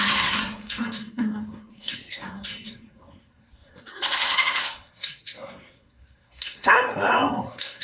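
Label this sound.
goat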